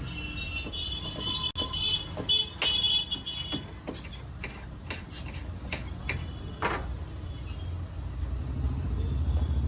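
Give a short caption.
Road traffic.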